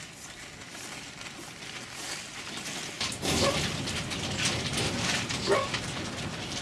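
Caged foxes giving short yips and whines, several times in the second half, over clicking and rattling of wire-mesh cages; the first half holds only quieter clicks and handling noise.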